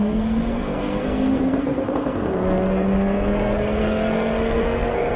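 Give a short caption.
Audi TT RS's turbocharged five-cylinder engine through the Audi performance exhaust, accelerating hard through the gears: the note climbs, drops at each upshift and climbs again. Several hard runs follow one after another, the first starting from a standstill with the pitch sweeping up from low.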